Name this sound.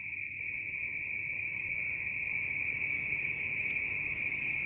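cricket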